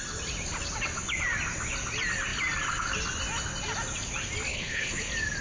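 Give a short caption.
Congo Basin rainforest ambience.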